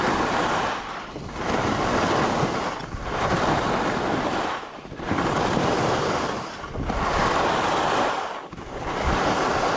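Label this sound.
skis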